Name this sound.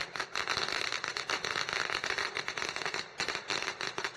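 firecrackers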